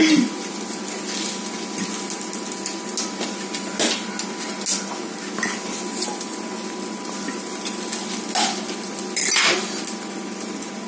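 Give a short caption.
A fork clinks and scrapes against a frying pan as slices of fried bread are turned, with scattered sharp clicks.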